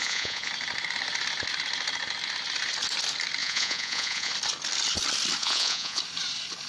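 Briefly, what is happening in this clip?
Battery-powered Thomas toy trains whirring and rattling along a plastic track.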